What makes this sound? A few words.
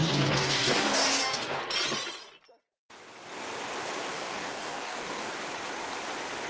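river rapids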